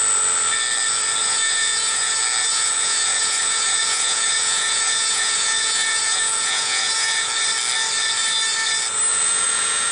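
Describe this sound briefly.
Dremel rotary tool running at high speed with a steady whine, its small grinding stone grinding a small steel part held in locking pliers.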